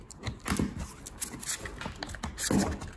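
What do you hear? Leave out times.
Handling noise: scattered small plastic clicks and knocks as a small tripod grip is lifted out of a hard-shell zippered accessory case.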